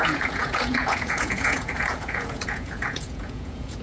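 Scattered audience clapping mixed with low murmuring in a hall, thinning out and stopping about three seconds in, leaving only a low room hum.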